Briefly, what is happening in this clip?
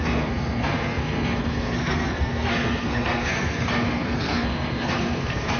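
Bedeschi limestone reclaimer and belt conveyor running: a steady mechanical rumble with rapid, continuous metallic clatter and a steady hum.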